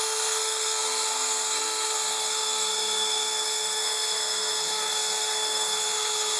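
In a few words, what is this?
router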